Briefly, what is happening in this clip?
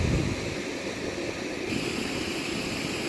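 Outdoor street ambience.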